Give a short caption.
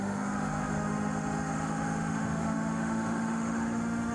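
Kawasaki ER-6n's parallel-twin engine running while riding at road speed. Its pitch rises slowly.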